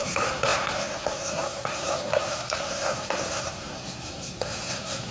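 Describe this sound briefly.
Chalk writing on a chalkboard: a run of sharp taps and short scratchy strokes as figures and words are written.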